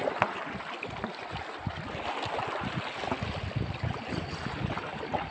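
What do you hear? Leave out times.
Small sea waves washing and splashing over shallow rocks, with wind buffeting the microphone.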